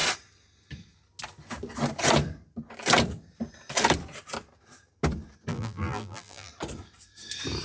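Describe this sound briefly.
A plastic dash cap being pressed down, shifted and lifted off a truck dashboard by hand: an irregular run of thunks and plastic rubbing and scraping.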